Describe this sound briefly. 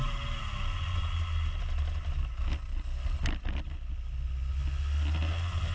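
Rotax Junior Max kart's 125cc two-stroke single-cylinder engine at race pace, heard onboard.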